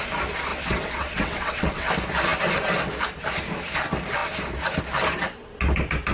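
Wire whisk stirring powdery bath-bomb mix of baking soda and oils in a plastic bowl: a steady scratchy rubbing of quick strokes. Near the end, a quick run of sharp taps as the whisk is lifted and knocked against the bowl.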